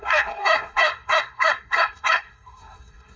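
A young domestic turkey calls a quick run of about seven short, evenly spaced notes, about three a second, lasting some two seconds.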